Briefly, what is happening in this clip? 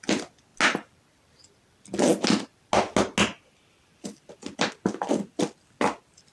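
Glitter slime being squeezed, stretched and kneaded by hand, making irregular sticky clicks, crackles and squelchy pops, with short quiet gaps between handfuls.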